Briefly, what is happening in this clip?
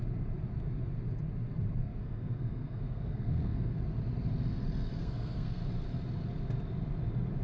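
Road and engine noise inside a moving car: a steady low rumble.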